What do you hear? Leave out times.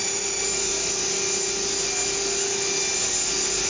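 Automatic-loading CNC nesting router running with its dust-collector blower: a loud, steady machine drone carrying one constant hum.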